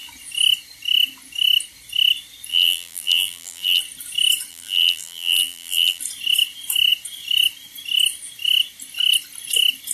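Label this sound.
cricket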